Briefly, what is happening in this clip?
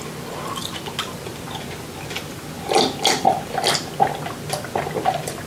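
A man gulping down a drink from a plastic cup.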